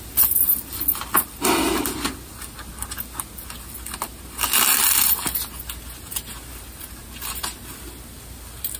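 Close handling noise of a coiled metal wire being threaded into a denim jeans waistband: small metallic clicks and jingles with rustling of the fabric, and a louder rustle about four and a half seconds in.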